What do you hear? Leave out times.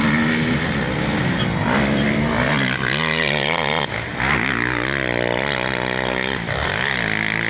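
Racing quad ATV engines revving hard as the quads ride the motocross track, the pitch climbing and dropping again and again with the throttle and gear changes.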